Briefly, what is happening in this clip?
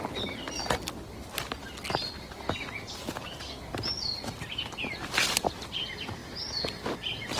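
Footsteps on gravel ballast and old wooden railway ties through weeds, a scatter of sharp clicks.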